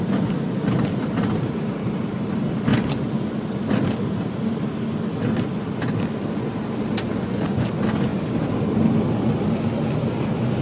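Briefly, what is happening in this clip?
Steady road and engine noise heard inside a moving car's cabin, a low even rumble with scattered light clicks.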